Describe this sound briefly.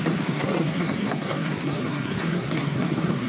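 1929 Ford Tri-Motor's radial engines running steadily at low taxi power, heard from inside the cabin right beside the wing engine and propeller.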